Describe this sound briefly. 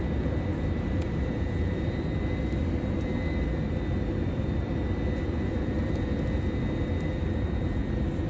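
Cabin noise inside an Airbus A321 on approach to landing: a steady, even rumble of engines and airflow with a faint steady whine over it.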